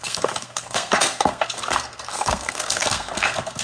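Clear plastic packaging crinkling as it is handled and worked out of a cardboard box, in quick irregular crackles.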